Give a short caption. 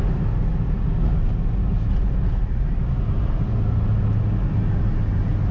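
Engine and road noise heard from inside a moving car, a steady low rumble.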